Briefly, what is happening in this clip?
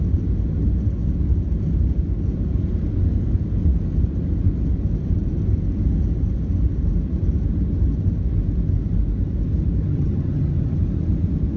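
Boeing 737 jet engines and airframe heard from inside the passenger cabin as a steady low rumble.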